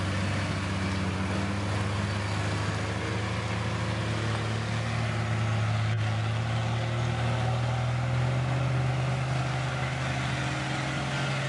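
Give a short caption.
Heavy diesel farm machinery (a cane loader and a tractor) running steadily.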